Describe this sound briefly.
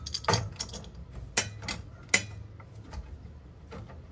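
Two steel combination wrenches clinking against each other and against a fitting as it is turned a little at a time. The sound is an irregular run of sharp metallic clicks and taps.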